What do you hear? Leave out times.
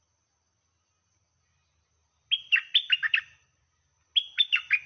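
Bulbul singing.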